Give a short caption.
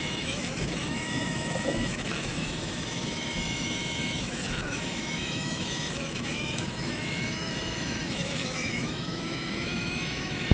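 A fly caught in a spider's web buzzing its wings in struggling bursts.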